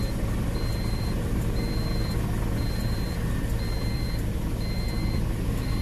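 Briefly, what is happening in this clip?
Bell military helicopters running on the ground at close range, turbine engines and rotors going steadily with a high turbine whine.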